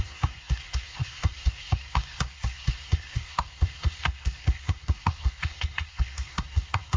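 Garlic cloves being pounded with salt in a mortar and pestle: a fast, steady run of heavy strokes, several a second, each a dull thump with a click of the pestle on the bowl.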